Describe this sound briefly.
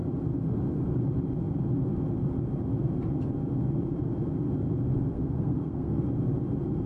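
Steady cabin noise inside a Boeing 747SP in flight: an even, low drone of the jet engines and air rushing past the fuselage.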